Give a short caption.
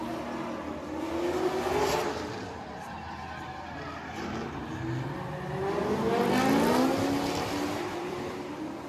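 Drift cars' engines revving hard and dropping back as they pass on the track, four loud swells of rising engine pitch with tyre noise mixed in.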